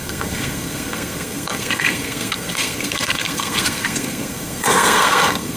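Small clicks and taps of pine kindling sticks and a matchbox being handled, then a match struck on the box just before four and a half seconds in, flaring with a short hiss.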